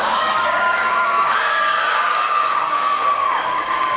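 High-school audience cheering and screaming, many high-pitched voices overlapping in a steady loud din.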